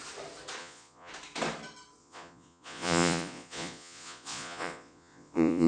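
Rear wheel of a mountain bike being worked out of the frame's dropouts by hand: a run of scrapes, rattles and clunks from the wheel, chain and derailleur. The loudest clatter comes about five seconds in, as the wheel comes free.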